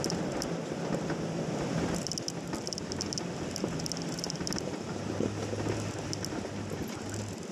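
Off-road vehicle driving slowly over a loose gravel and rock trail: tyres crunching and crackling on the stones, with small clicks of gravel under a low, steady engine hum.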